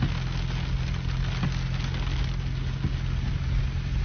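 Heavy rain hitting a car's windshield and roof, heard from inside the cabin: a steady hiss with scattered sharp drop ticks over a constant low rumble.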